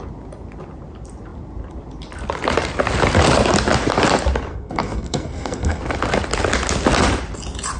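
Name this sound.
potato chips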